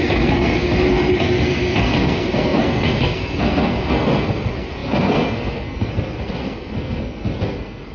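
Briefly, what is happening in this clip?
Meitetsu 5000 series electric train pulling away from the platform and accelerating past, its motor whine rising slowly in pitch over the wheels clattering on the rail joints.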